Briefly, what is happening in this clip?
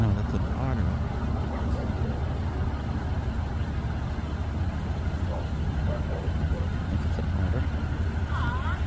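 A steady low rumble, with faint voices now and then.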